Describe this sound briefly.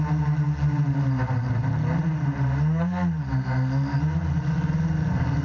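QAV500 quadcopter's four brushless motors and propellers droning loud, heard from the camera mounted on its frame, the pitch dipping and rising with throttle changes.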